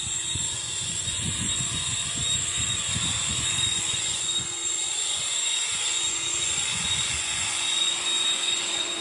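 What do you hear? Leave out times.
Harbor Freight Bauer electric leaf blower running steadily, a high whine over rushing air.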